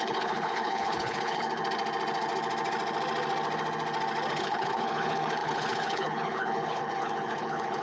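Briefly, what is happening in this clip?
Scroll saw running steadily, its reciprocating blade cutting through quarter-inch plywood.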